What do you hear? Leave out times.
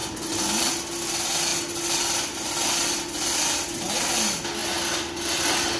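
Manual chain hoist being hand-pulled to raise an engine block: its chain rattles through the hoist with rapid, even ratchet clicking over a steady machine hum.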